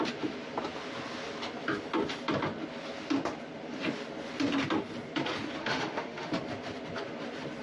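Irregular knocks, clicks and clatter of hands and tools handling a Ford Mondeo ST220's plastic fuel tank and its fittings from underneath the car, while the tank is being worked up into position, over a faint steady hum.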